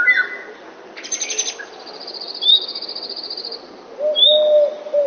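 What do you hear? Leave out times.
Morning birdsong from several birds at once.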